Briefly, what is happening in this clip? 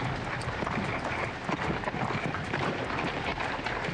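Steady rush of wind on a body-worn microphone while a person runs, with footfalls and jostling knocks throughout.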